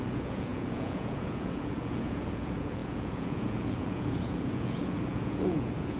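Street ambience: steady traffic rumble with a low hum, and a few faint bird chirps from the trees.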